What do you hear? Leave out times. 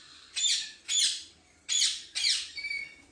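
Caged parrots squawking, harsh calls following one another in quick succession with only brief pauses.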